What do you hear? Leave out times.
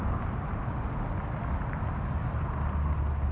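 Wind rushing over a GoPro's microphone, with road rumble, while riding an electric scooter.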